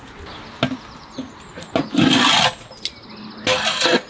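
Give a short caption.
Metal shovels scraping and knocking as coals and ash are cleared from around upturned metal buckets.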